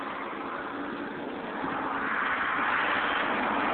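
A passing road vehicle: a steady rush of tyre and engine noise that swells from about halfway in as it draws closer.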